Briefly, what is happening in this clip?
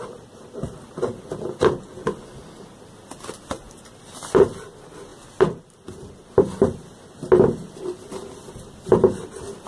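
Handling noise from a sheer sock being stretched over a photo frame: fabric rubbing and scraping against the frame.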